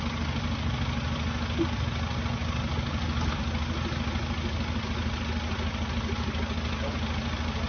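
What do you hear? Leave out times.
Cleaver chopping a fresh green coconut on a wooden block.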